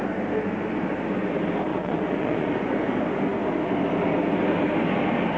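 Loud, steady jet noise from a Harrier GR7's Rolls-Royce Pegasus vectored-thrust turbofan as the jump jet flies slowly overhead.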